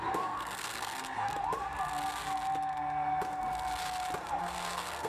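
Crowd cheering and whooping in rising and falling shouts, over a crackling hiss of fireworks going off.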